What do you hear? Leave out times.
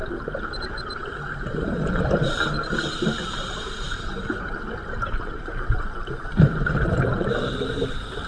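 A scuba diver breathing through a regulator, heard underwater through a camera's waterproof housing.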